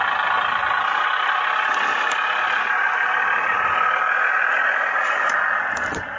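Diesel multiple unit engine sound from a DCC sound decoder in an OO gauge Bachmann Class 105 DMU model, played through the model's small onboard speaker as it runs along the track. The sound is steady, then drops in level about six seconds in, with one sharp click at the drop.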